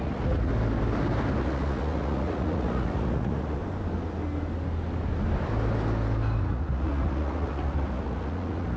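Wind on the microphone and sea water washing around a small motorboat, over a low steady hum that shifts in level a few times.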